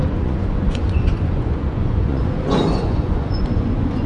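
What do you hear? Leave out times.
Steady city road traffic noise, a low rumble of passing vehicles.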